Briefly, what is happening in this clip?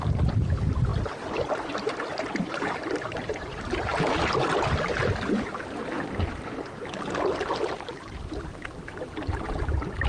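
Gentle sea waves washing onto the beach, quiet.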